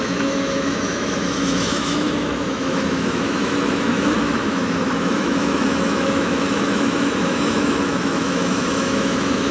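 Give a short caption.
Diesel engine of a JCB tracked excavator running steadily as it loads rock into a dump truck.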